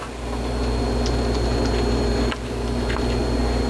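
Steady low background hum, with a light click about two and a half seconds in and a softer one about half a second later as the puff pastry and plate are handled.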